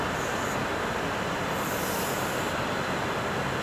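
Chalk drawing lines on a blackboard, with two short scraping strokes about half a second in and around two seconds in, over a steady background noise.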